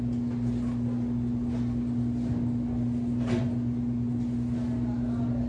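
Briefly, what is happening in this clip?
Steady low electrical hum, with a few knocks and rustles of packaged goods being lifted and moved about.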